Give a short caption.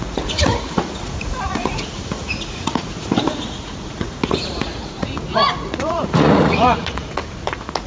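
Tennis ball struck by rackets and bouncing on a hard court, sharp knocks scattered through.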